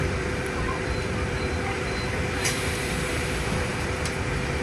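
City bus cabin noise with the bus standing still: a steady low rumble and a constant hum from the bus's running machinery. A light click sounds about halfway through.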